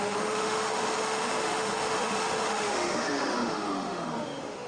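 Sebo-built Ensign SM2 commercial upright vacuum cleaner running at full speed, its motor whining and the brush roll spinning. About three seconds in, the motor winds down: the whine slides steadily lower in pitch and fades.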